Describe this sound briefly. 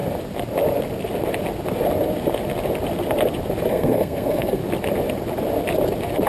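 Mountain bike rolling along a gravel double-track: a steady rumble of tyres on loose gravel, with frequent short clicks and knocks from stones and the rattling bike.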